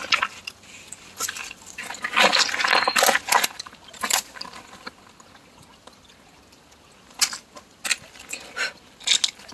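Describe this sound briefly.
Footsteps over rocks and gravel, with crunching, scuffing and rustling through plants in irregular bursts and pauses.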